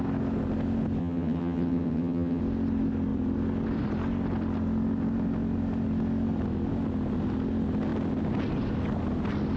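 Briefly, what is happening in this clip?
Can-Am ATV engine running at a fairly steady cruising speed.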